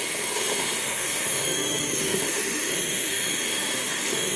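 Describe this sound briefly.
Handheld electric drill with a paddle mixer running steadily, its motor whining as the paddle churns wet cement mortar in a metal drum.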